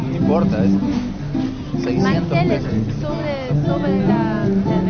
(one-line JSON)
{"title": "Feria Tristan Narvaja, Montevideo, Uruguay - mercadillo y guitarra", "date": "2011-03-25 13:21:00", "description": "We are wondering about the fleemarket of tristan narvaja. accompanied by a guitar player and his soft tunes. I like the transparent curtain.", "latitude": "-34.90", "longitude": "-56.18", "altitude": "23", "timezone": "America/Montevideo"}